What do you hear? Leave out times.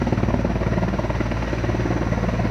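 Sikorsky firefighting helicopter hovering low over the water while it takes on a load for fire fighting, its rotors and turbine engines running steadily.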